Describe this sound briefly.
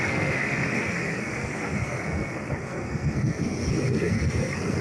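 Sea surf breaking and washing up a pebble beach.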